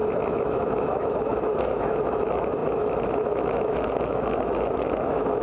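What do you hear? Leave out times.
Steady wind rush over the microphone of a camera on a moving road bicycle, a constant noise that does not let up.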